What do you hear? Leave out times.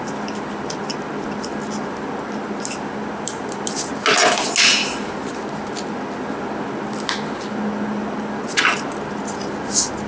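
Light plastic clicks and crinkles from hands handling a Mini 4WD's plastic body shell and a sticker sheet.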